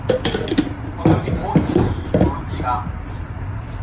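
AeroPress plastic brewing chamber being set onto a glass server full of ice: a run of clicks and knocks of plastic on glass, with the loudest knock about a second in.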